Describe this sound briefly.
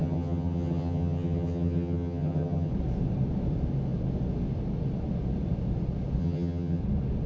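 ED9M electric multiple unit running along the line: a steady rumble of wheels and running gear.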